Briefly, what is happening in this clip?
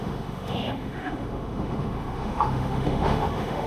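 Outboard motor of a Gheenoe running steadily under way, with water rushing past the hull.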